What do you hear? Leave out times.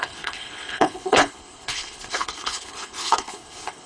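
Hands opening a plastic blister pack: scattered short crinkles and rustles of stiff plastic.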